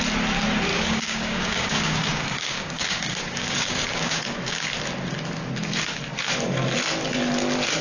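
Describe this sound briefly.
Black plastic mailer bag crinkling and crackling as fingers pick at it and tear it open, in irregular sharp crackles.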